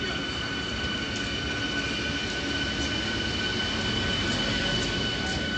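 Electric MEMU train pulling out and rolling past, its wheels running on the rails with a steady rumble under a constant high whine.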